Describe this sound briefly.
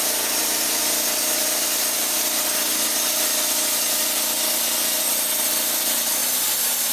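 Norwood LumberPro HD36 portable band sawmill cutting through a log, its engine running steadily under the hiss of the band blade in the wood.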